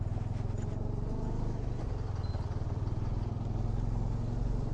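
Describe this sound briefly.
Bajaj Dominar 400's single-cylinder engine running steadily as the motorcycle is ridden over a rough off-road track, with a few brief knocks.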